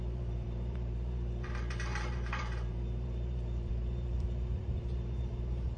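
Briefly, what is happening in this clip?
An engine running steadily.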